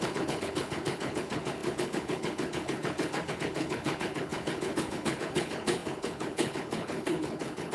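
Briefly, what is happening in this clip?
CNY portable home embroidery machine stitching a design: the needle bar clatters in a fast, steady run of clicks as the hoop is moved under the needle.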